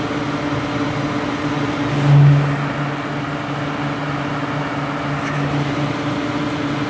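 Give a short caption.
Cryorig CX6 tower CPU cooler's fan running at 100% speed, a steady whir with a low hum, heard with the PC's other fans.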